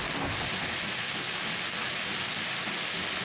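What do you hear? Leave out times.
Sliced beef and onions sizzling in a frying pan, a steady hiss, with a few soft knocks of the spatula against the pan.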